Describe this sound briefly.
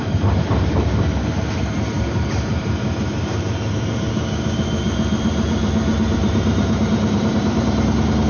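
Samsung front-loading washing machine ramping up a high-speed spin in service mode, its drum climbing to about 1,200 rpm.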